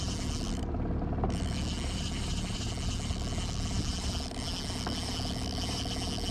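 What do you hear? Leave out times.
A boat's motor runs steadily at trolling speed, under a constant hiss.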